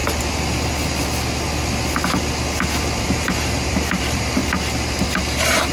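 Chef's knife chopping Roma tomatoes on a wooden cutting board: sharp knocks of the blade striking the board, about one to two a second, with a quick run of three about one and a half seconds in.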